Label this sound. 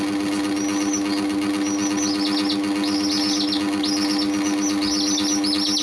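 chick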